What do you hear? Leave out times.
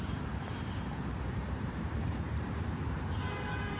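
Steady road traffic noise from passing cars.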